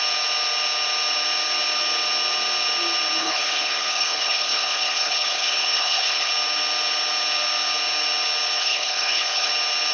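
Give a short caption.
Milling machine spindle running steadily while an end mill cuts the first channel into a small metal casting, a steady sound of several fixed tones that keeps an even level throughout.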